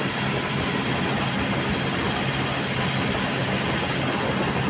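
Farm tractor engine running steadily while driving along a road, heard from the tractor's seat.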